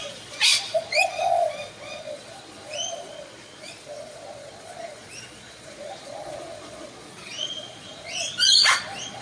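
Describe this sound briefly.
Birds chirping in short, sharp, high calls, some in quick runs, over a soft low call that repeats underneath.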